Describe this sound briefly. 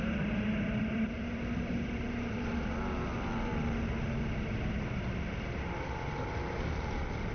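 Loud, steady low rumbling drone.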